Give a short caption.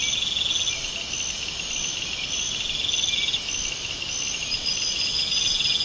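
An owl hooting.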